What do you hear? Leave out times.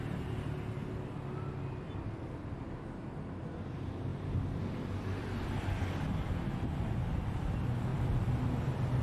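Steady rumble of an Airbus A320-family jetliner's engines on the runway, with a low hum underneath.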